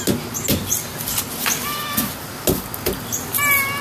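A cat mewing twice, short high calls about one and a half seconds in and near the end, with a few light knocks in between.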